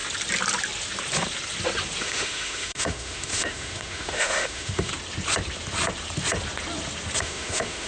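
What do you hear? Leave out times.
Kitchen knife cutting peeled wax gourd on a wooden cutting board.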